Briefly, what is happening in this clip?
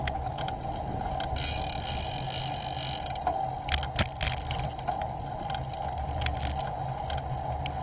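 A bicycle ridden along a road, heard from a GoPro mounted on it: a steady rumble of tyres and wind with many small clicks and rattles.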